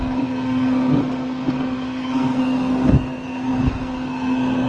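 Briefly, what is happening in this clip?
Vacuum motor running steadily with a constant droning hum, pulling air through a corrugated hose set at a bald-faced hornet nest to suck up the hornets. Light ticks come through now and then over the hum.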